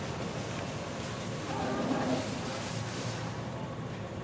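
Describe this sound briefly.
Steady rumble and hiss of passing road traffic, with faint voices mixed in.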